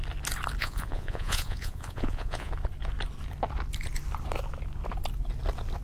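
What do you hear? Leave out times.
Close-up eating sounds: biting and chewing soft steamed dumplings, with many short wet mouth clicks, and wooden chopsticks tapping and scraping a plastic takeaway box. A steady low hum runs underneath.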